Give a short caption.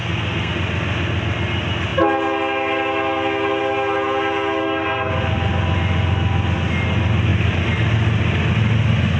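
Freight train passing with its diesel locomotives running loud and steady.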